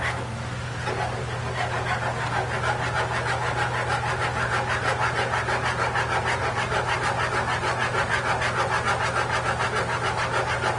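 A steel spoon stirring thick custard in a nonstick frying pan, scraping the pan in a quick, even rhythm of several strokes a second, over a steady low hum.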